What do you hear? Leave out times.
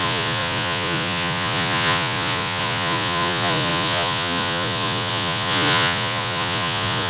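Tofu slabs sizzling steadily in olive oil in an electric skillet.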